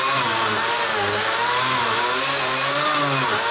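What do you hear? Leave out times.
Electric chainsaw cutting through old timber logs.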